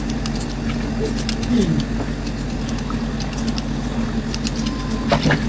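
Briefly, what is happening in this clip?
Small kitchen knife cutting fresh green beans by hand, with irregular soft clicks and snaps as the pieces drop into a glass bowl, over a steady low hum.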